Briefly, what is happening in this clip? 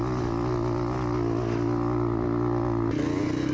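The four-stroke 140 cc single of an MRF 140RC pit bike runs under riding load, its pitch wavering up and down with the throttle.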